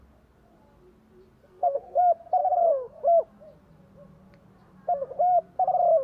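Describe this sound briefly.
Female spotted dove cooing.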